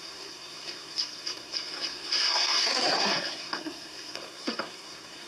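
Small homemade toy foil boat towed fast through the water on a string, its hull splashing and swishing, loudest about two and a half seconds in, with a few short sharp splashes or knocks before and after.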